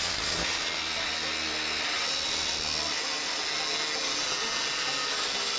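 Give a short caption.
Grinder with a cut-off wheel cutting through the metal frame of an old boat seat, running continuously with a high scraping hiss. Its motor whine sinks as the wheel bites into the metal.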